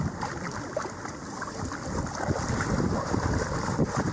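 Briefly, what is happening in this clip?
Golden retrievers splashing as they swim and wade through shallow river water, with wind buffeting the microphone.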